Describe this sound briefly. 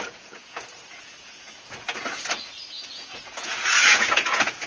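Bamboo poles and split-bamboo strips knocking and clattering on a bamboo slat floor as they are laid and woven into place, in irregular clicks and knocks.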